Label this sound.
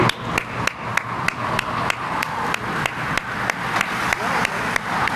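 knocking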